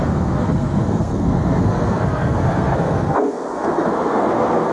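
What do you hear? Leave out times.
Pickup truck driving on a dirt road, its engine running and tyres rolling on gravel as it approaches.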